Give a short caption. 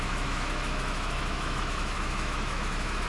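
Crane truck's diesel engine running steadily to power its hydraulic crane, a constant low engine hum.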